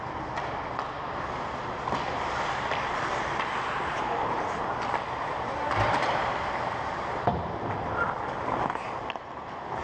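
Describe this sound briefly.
Ice hockey skates scraping and carving on rink ice, a steady hiss, with scattered sharp clacks of sticks and puck as play comes in around the net.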